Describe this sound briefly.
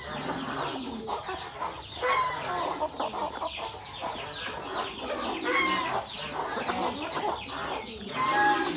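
A flock of chickens clucking while feeding, with the rapid tapping of many beaks pecking at mashed greens and grain in a rubber tyre trough.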